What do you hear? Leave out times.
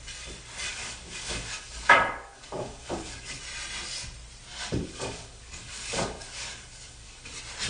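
Day bed slats being handled and laid onto the frame's rails: a series of wooden knocks and clatters.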